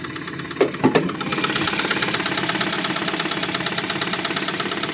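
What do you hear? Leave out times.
2012 Hyundai Veloster's 1.6-litre four-cylinder idling with a rapid, even knock, which the owner takes for a worn wrist pin.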